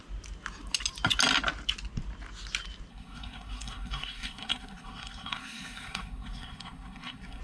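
Rice paper crackling and crunching as it is handled, folded and rolled around fish and herbs, with a loud burst of crackles about one and a half seconds in and smaller crinkles after. Birds chirp faintly.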